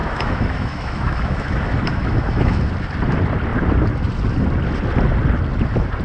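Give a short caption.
Wind buffeting the microphone over the splash and rush of river water as a crew paddles an inflatable raft.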